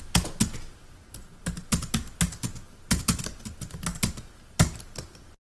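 Typewriter keys striking the platen in an uneven run of sharp clacks, a few a second, stopping shortly before the end.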